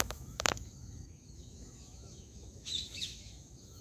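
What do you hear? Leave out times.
Chickens clucking now and then, with small birds chirping in quick high-pitched runs several times.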